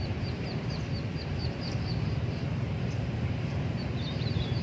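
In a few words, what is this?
bird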